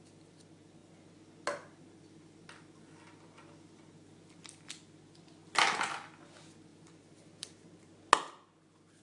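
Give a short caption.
Hands unwrapping a chocolate surprise egg and its toy: plastic and foil wrappers crinkle and tear, with scattered sharp clicks and snaps of small plastic parts, over a faint low steady hum.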